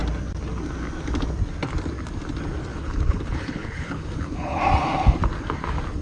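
Fat bike being pedalled up a steep concrete climb: tyre and drivetrain noise with scattered sharp clicks, and a louder rushing sound about five seconds in.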